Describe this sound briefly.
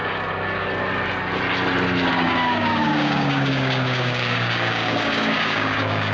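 P-51D Mustang's Packard Merlin V-12 engine and propeller flying past close overhead.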